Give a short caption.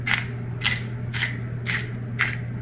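Manual twist pepper mill grinding peppercorns.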